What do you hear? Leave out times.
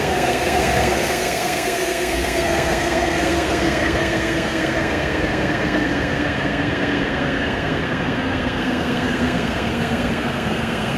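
A W7 series Shinkansen train pulls in and slows to a stop, with the rushing noise of the cars passing close by. Its motor whine falls steadily in pitch as it slows.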